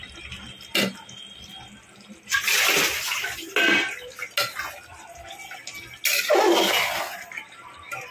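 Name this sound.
cooking pot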